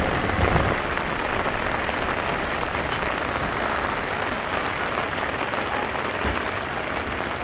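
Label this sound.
rain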